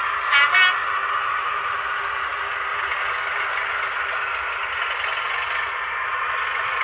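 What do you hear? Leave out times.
Model train running on a layout.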